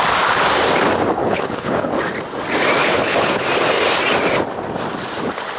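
Wind rushing over the microphone of a camera carried by a moving skier, mixed with skis scraping across firm snow; the noise swells and fades twice.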